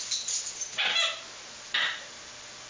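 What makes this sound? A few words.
dog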